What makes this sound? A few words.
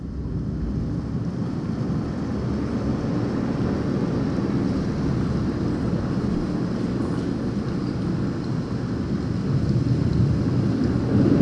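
ambient noise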